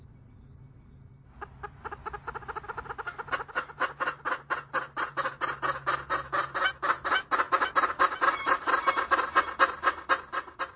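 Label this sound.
chicken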